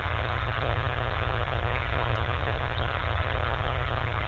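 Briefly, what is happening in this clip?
Steady, even hiss of background noise with a constant low hum underneath; no owl hoot is heard.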